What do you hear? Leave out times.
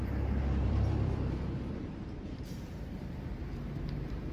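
Street traffic noise.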